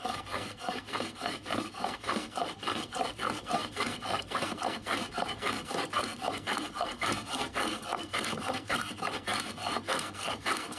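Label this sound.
hand plane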